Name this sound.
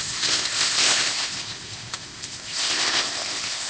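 rustling leaves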